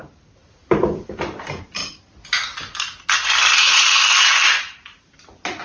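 Small clicks and handling noises on a rubber-powered model plane, then a whirring, ratchety mechanical noise lasting about a second and a half.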